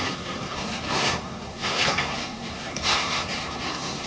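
Hands handling a foam model airplane: a few soft rubbing sounds, the loudest about two seconds in.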